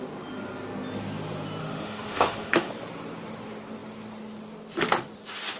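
Sharp clinks and knocks of hand tools on a bicycle crankset, two about a third of a second apart, then a quick cluster of two or three near the end, over a low steady hum.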